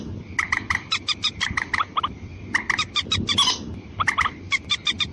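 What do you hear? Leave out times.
Watercock calls played as a hunting lure: quick call notes repeating in clusters over and over, some sliding in pitch, with a steady high whine beneath them.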